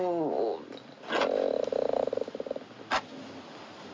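A woman's voice trailing off on a falling note, then a buzzing, croak-like sound made in the throat or mouth for about a second and a half. A single short lip smack follows near the end.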